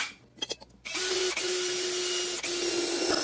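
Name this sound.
cordless drill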